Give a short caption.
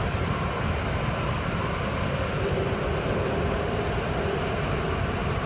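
Beijing Subway Line 6 train running steadily through a tunnel, heard from inside the front car: an even rumble and rush of wheels on rail, with a faint hum that wavers in pitch.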